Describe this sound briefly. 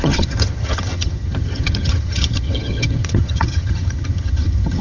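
A paper template being peeled off plywood parts, a run of irregular tearing and crinkling.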